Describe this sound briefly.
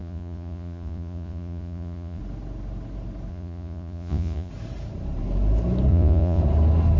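Car engine idling with a steady low hum while stopped.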